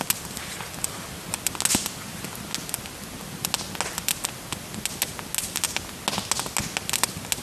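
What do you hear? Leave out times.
Wood campfire crackling in a stone fire ring, with irregular sharp pops, a few of them loud.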